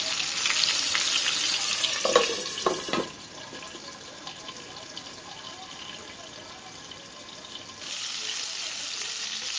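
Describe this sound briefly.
Marinated chicken drumsticks shallow-frying in hot oil in a pan.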